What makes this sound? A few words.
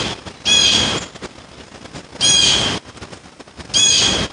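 bird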